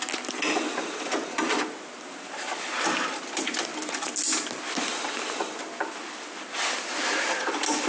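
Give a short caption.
Hands handling amplifier-kit parts and wiring: irregular small clicks, taps and rustles as leads and connectors are fitted.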